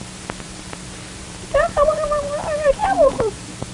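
A puppet character's wordless whining cry, voiced by the puppeteer. It starts a little before halfway as one held note, then breaks upward and falls away in a descending wail.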